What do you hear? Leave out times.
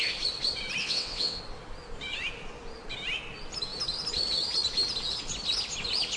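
Recorded birdsong used as a background track: bursts of high chirps and trills over a faint steady hiss.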